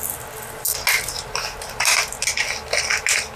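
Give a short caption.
Light kitchen handling.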